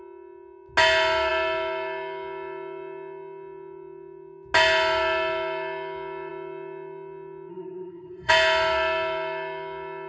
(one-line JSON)
{"title": "Rue de l'Église, Rumegies, France - Rumegies (Nord) - église", "date": "2021-04-29 10:30:00", "description": "Rumegies (Nord)\néglise - tintement automatisé", "latitude": "50.49", "longitude": "3.35", "altitude": "29", "timezone": "Europe/Paris"}